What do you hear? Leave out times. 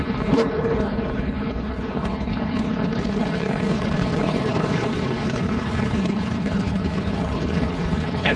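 Antares rocket's first-stage engines at full thrust, heard from a distance as a steady, deep rumble as the rocket climbs.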